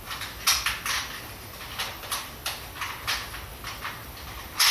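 Airsoft sniper rifle being aimed and fired: a scattering of light clicks and taps, then near the end one sharp, much louder snap as it shoots.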